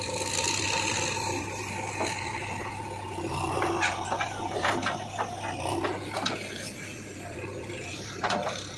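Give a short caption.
JCB 3DX backhoe loader's diesel engine running as it digs and loads earth, with scattered knocks and clatters from the working bucket and arm.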